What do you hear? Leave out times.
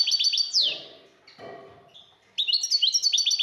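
European goldfinch singing.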